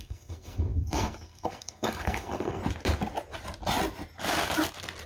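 Hands opening a cardboard shipping box: irregular tearing and scraping of packing tape and cardboard flaps, with sharp snaps about a second in and again about three seconds in.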